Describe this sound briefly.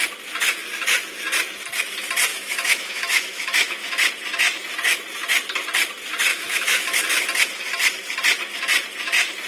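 Chaff cutter machine running.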